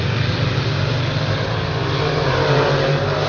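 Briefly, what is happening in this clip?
A field of dirt-track stock cars racing, their engines running at full throttle as a pack.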